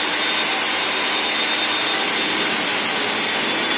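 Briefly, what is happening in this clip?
Rig-mounted, water-fed diamond core drill cutting through reinforced concrete. After a few short bursts.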